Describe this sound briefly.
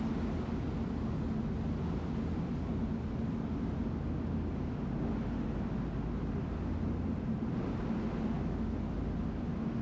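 A small harbour boat's engine running steadily under way, a constant low drone, with water rushing in the churning wake.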